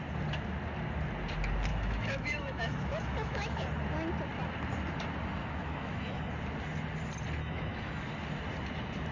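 Steady city street noise: road traffic running, with people's voices in the background.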